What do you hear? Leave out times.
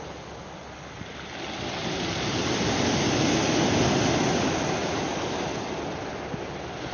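Sea waves breaking and washing up a round-pebble beach.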